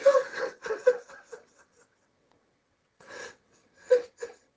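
A man's breathy gasps and whimpers, overcome with emotion. They come in two runs of short bursts with a pause of about a second and a half between.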